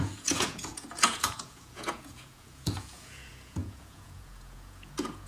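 Scattered light clicks and knocks at irregular intervals from plastic parts and a screwdriver being handled inside an open inkjet printer, during work on its purge pump.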